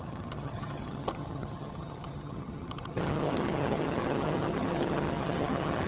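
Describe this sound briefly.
Wind noise on a handlebar-mounted action camera's microphone as a road bike rides along the street, with a few light clicks.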